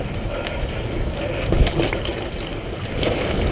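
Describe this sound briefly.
Mountain bike ridden fast over a dirt trail, heard from a helmet-mounted camera.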